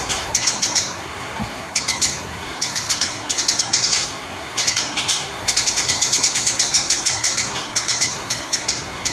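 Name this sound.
sparrow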